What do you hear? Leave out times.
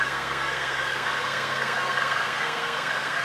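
Honda Gold Wing GL1800's 1.8-litre flat-six engine idling steadily just after being started, with a steady high whine above the engine note.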